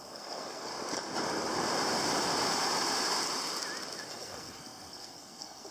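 A small sea wave washing up the sand as foaming surf: its rush swells to a peak about two and a half seconds in, then fades as the water runs out.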